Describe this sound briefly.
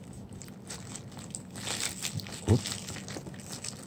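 Plastic poly mailer crinkling and crackling as a hand reaches inside it and works the cards out.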